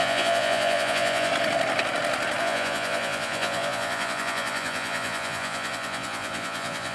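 Single-cylinder engine of a two-wheel walking tractor chugging steadily under load as its cage wheels work through a flooded rice paddy, growing slightly fainter as the machine moves off.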